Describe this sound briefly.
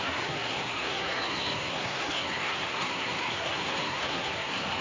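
Steady rain falling on a puddle, wet ground and foliage: an even hiss with scattered sharper drop ticks.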